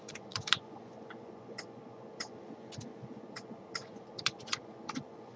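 Computer keyboard typing and mouse clicks, heard as scattered, irregular light clicks over a faint steady hum.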